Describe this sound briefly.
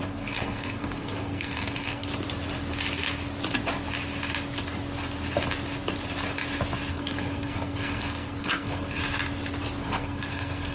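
Leather covering being picked and peeled off a Kodak Retina IIa's aluminium back door with the fingers and fingernails: faint scratching and crackling with scattered small clicks, over a steady low hum.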